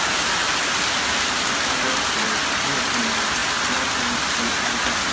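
Torrential rain and hail pelting down in a steady, dense hiss.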